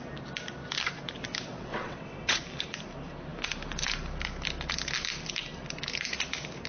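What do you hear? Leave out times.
Close-up crunching and crackling of candy: sharp crackles come in irregular clusters.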